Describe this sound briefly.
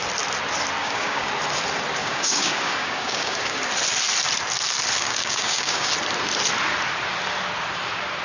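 Dry leaf litter, pine needles and twigs on the forest floor rustling and crackling as they are stepped on and picked through by hand.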